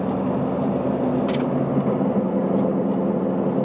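Goggomobil's air-cooled two-stroke twin-cylinder engine running at a steady speed on the move, over road noise. A short click comes about one and a half seconds in.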